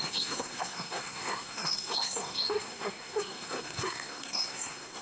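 A dog panting, about three soft breaths a second, with short bird chirps now and then.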